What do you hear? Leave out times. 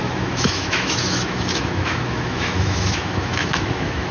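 Kitchen knife blade drawn again and again along the edge of a strip of corrugated cardboard, a series of uneven scraping strokes. This is deburring: it takes off the burr left on the edge by a 4000-grit whetstone.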